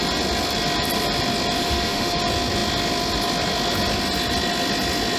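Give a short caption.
Steady background hum and hiss with a few faint constant tones, unchanging throughout.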